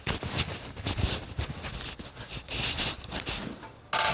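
Scattered light metal clicks and taps from a crank-handled wrench turning bolts out of the plate of a cam bearing installation tool, with one brief louder scrape about three and a half seconds in.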